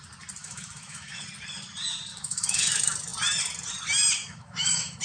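Newborn macaque giving a run of short, high-pitched squeaks, about half a dozen, each rising and then falling in pitch. They start about two and a half seconds in and are loudest near the end.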